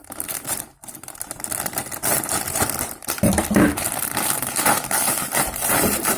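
Metallic foil doll wrapper crinkling and tearing as it is pulled open by hand, a dense crackle with many small clicks.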